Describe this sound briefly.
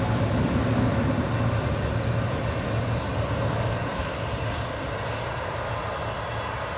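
Amtrak Pacific Surfliner train rolling away on the tracks, its rumble fading steadily as it recedes.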